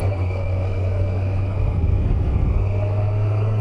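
Kawasaki Z900's inline-four engine running under way as the bike is ridden. The note shifts right at the start, then holds steady and rises slightly near the end.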